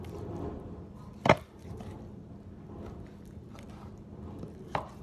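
Kitchen knife cutting raw bone-in pork shoulder, with two sharp knocks: a loud one about a second in and a smaller one near the end.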